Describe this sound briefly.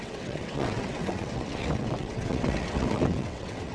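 Passenger train rolling along, heard from a coach window: a steady rumble of wheels and track with irregular clicks as the wheels pass over rail joints.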